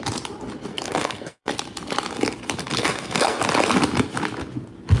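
Foil trading-card pack wrapper of a 2019-20 Revolution basketball pack being torn open and crinkled between the fingers, a dense crackling that grows louder past the middle, with a soft low knock near the end.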